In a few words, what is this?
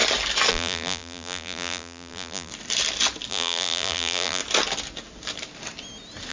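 card pack wrapper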